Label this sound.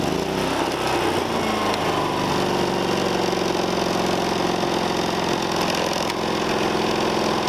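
generator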